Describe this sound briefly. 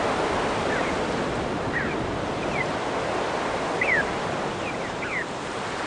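Small waves washing up a sandy beach.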